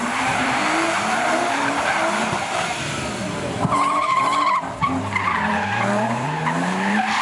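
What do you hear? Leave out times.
A drifting car: the engine revs hard, its pitch rising and falling as the throttle is worked, over the screech of sliding, spinning tyres.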